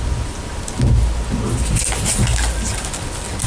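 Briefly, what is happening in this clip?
A handmade scrapbook album being handled and shifted close to the microphone: scattered light clicks and soft low knocks at an uneven pace.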